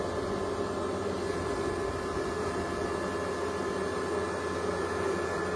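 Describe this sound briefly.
Small household rice mill running steadily, milling rice as grain pours from its outlet chute. The machine noise is loud and even, with a thin steady whine over it.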